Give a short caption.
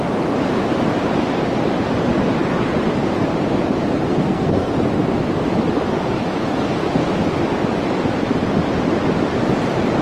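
Steady rushing of wind and breaking surf, swelling and easing slightly, with wind buffeting the microphone.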